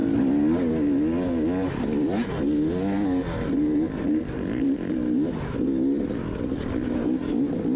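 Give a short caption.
Dirt bike engine revving up and down as it is ridden hard, its pitch rising and falling over and over with the throttle, with brief dips where the throttle is rolled off.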